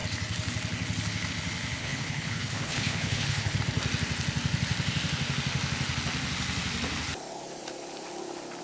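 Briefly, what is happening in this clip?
Smoked back bacon rashers sizzling in a hot frying pan.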